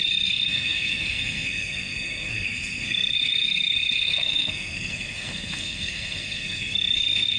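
Night chorus of frogs and insects calling steadily, with one loud, high, held call that rises slightly at its start. Each call lasts about a second and a half, and it repeats three times, every three to four seconds.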